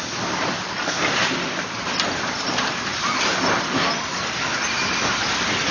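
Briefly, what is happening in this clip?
Automatic sawmill lumber stacker running: a steady machinery din with frequent, irregular wooden clacks and knocks as boards are pushed along and dropped into a layer on the stack.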